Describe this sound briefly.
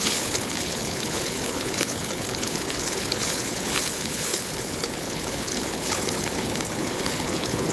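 Minced garlic and sliced chili sizzling in hot oil in a wok: a steady hiss with fine crackling.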